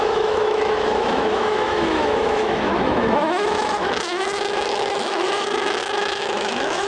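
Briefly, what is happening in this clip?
Open-wheel single-seater race cars passing one after another at racing speed, their engines climbing in pitch through gear after gear, with several cars often heard at once.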